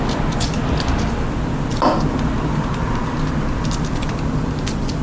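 Olive oil drizzled from a glass bottle onto cut vegetables on a parchment-lined baking sheet: faint scattered pattering and small ticks, with one sharper click about one and a half seconds in.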